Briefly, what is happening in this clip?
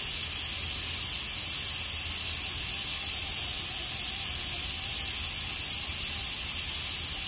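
TIG welding arc on a large stainless steel pipe joint, a steady hiss with no breaks as the weld bead is laid and filler rod is fed by hand.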